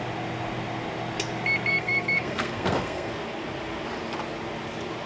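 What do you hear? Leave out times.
Kitchen appliance sounds.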